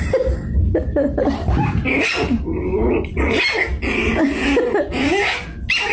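A dog growling and grunting in a string of short, uneven sounds.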